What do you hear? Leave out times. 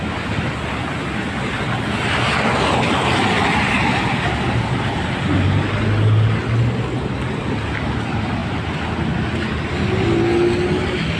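Street traffic on a wet road: a steady hiss, with cars swishing past on the wet pavement.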